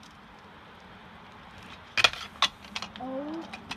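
Sharp metallic clacks and knocks of a stunt scooter striking hard ground, the loudest about halfway in and a few smaller ones following quickly after.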